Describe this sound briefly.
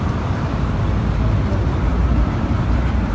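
Steady outdoor background noise: a low rumble under an even hiss.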